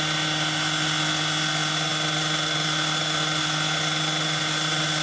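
Engine-driven rail saw running at full speed, its abrasive disc cutting into a steel rail: a loud, steady whine that holds one pitch throughout. The disc is worn so small that it does not get through the rail.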